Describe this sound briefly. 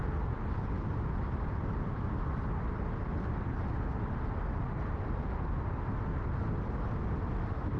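Steady road noise of a car being driven: even tyre and engine hum with no sudden events.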